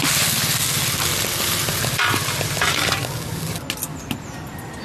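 Fried masala of dried red chillies, tomato and green chilli sizzling in a hot wok as it is scraped out with a metal spatula, with a few sharp clinks of metal on metal, the loudest about two seconds in. The sizzle stops a little before four seconds in, leaving only faint clicks.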